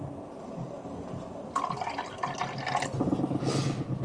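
A drink poured from a bottle into glass coupes, with splashing drips and fizzing that begin a little under two seconds in.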